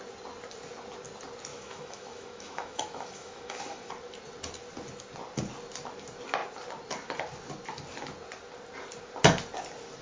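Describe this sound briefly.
German Shepherd dogs gnawing on chews.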